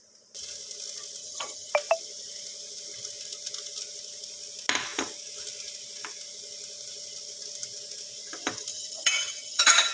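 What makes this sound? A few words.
frying food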